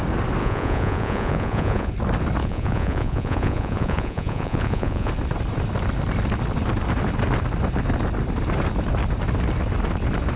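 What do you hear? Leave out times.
Steady wind rush on the microphone of a handlebar-mounted camera on a track bicycle riding at speed around a velodrome, heaviest in the low range.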